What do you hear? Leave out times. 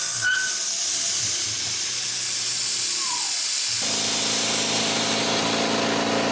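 Tormach PCNC 1100 CNC milling machine cutting a brass workpiece: a loud, steady hiss of the spindle and cutter, with lower tones rising and falling over and over as the axes move.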